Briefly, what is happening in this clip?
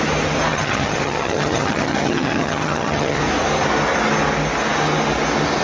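Vacuum cleaner running steadily, a constant rushing noise with a thin high whine, with a few light knocks as the floor nozzle is worked along the tiled floor and skirting.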